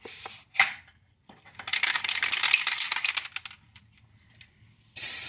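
Plastic cap snapped off an aerosol spray paint can, then the can shaken hard, its mixing ball rattling rapidly for about two seconds. Near the end a steady spray hiss starts.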